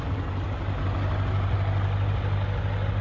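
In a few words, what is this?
tractor engine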